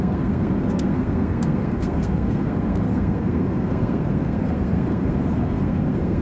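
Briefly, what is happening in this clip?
Steady cabin noise inside an Airbus A380 during descent: a deep, even rumble of engines and rushing air, with a faint steady whine above it.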